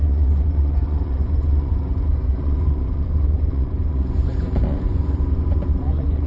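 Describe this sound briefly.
Safari vehicle engine idling with a steady low rumble, with faint voices now and then.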